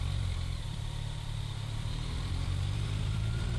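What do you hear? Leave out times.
Sport motorcycle's engine heard from the rider's seat as it accelerates, the note climbing in pitch and dropping off sharply at each throttle-off or gear change. It settles into steady cruising between the pulls.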